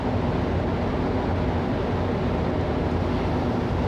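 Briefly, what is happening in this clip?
Cabin noise of a rubber-tyred Montreal metro Azur train running through the tunnel between stations: a steady loud rumble and rush.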